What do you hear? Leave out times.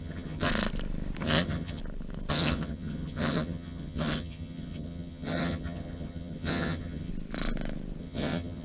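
Domestic cat purring.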